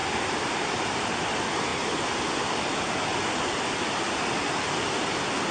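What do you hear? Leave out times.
Creek whitewater cascading over small waterfalls, a steady rush of water.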